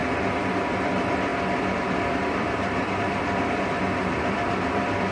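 Milling machine running steadily under power feed as an 8 mm solid carbide end mill cuts a hex pocket in very hard material; an even mechanical drone with a few constant hum tones.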